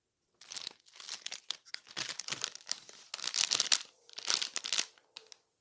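Plastic wrapper of an instant noodle packet crinkling as hands handle it and set it down. The crinkling comes in dense bursts from about half a second in, with a few last small crackles just before it stops.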